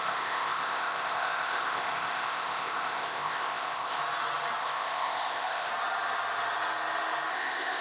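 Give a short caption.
Horizontal band sawmill running steadily, its blade cutting lengthwise through a large squared timber with a continuous whine.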